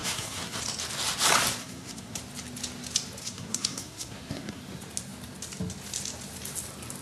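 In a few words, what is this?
paper bag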